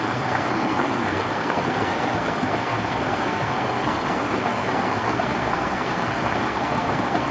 In Farmland, Water sound
Zoom H2n MS +XY